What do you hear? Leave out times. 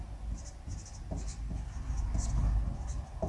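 Marker pen squeaking faintly on a whiteboard in a run of short, quick strokes as words are written.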